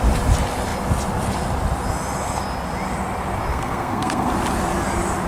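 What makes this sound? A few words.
RC airplane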